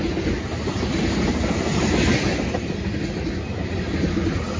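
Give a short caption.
A freight train of loaded crude-oil tank cars rolling past: steel wheels on the rails give a steady, loud rumble with a rhythmic clickety-clack as the wheel sets pass.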